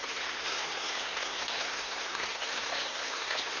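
Steady rain-like hiss with a few faint scattered ticks, laid over the logo intro; it starts and stops abruptly.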